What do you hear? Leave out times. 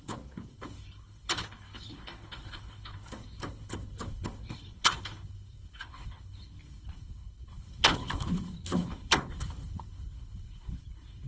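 Irregular knocks and rattles from a fish trap being hauled and handled at the side of a boat.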